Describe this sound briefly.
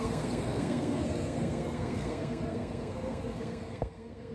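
An 8-car N700-series Shinkansen train pulling out of the station and passing close by, a steady noise of wheels, motors and air.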